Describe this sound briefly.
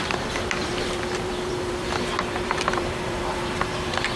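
A few faint, sharp clicks and taps of a small screwdriver working the proprietary security screw at the bottom of a Ring Video Doorbell Pro faceplate.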